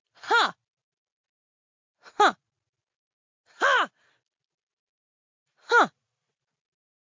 Sampli Ha
cry, female, Ha, shout, voice